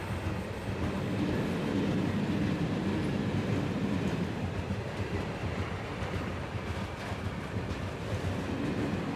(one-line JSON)
{"title": "Heavy goods train 1meter away on the bridge, Vltavanů, Praha, Czechia - Heavy goods train 1meter away on the bridge", "date": "2022-06-14 13:11:00", "description": "The footpath on this bridge runs only a meter from the rail track, so passing trains feel extremely close. This one isn't moving so fast, but the vibrations in the bridge structure underfoot are still noticeable.", "latitude": "50.03", "longitude": "14.40", "altitude": "194", "timezone": "Europe/Prague"}